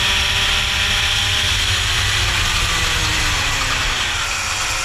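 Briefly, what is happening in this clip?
Racing kart engine heard onboard at speed.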